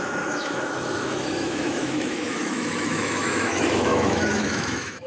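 Road traffic: a motor vehicle passing, a steady noise that grows louder and then cuts off suddenly about four and a half seconds in.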